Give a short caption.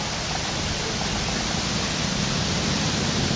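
Steady rushing of gusty wind through trees, with low rumbling buffets of wind on the microphone.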